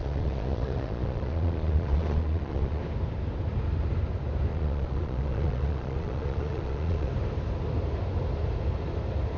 binaural recording made while riding the train from Venice to Udine.
Italy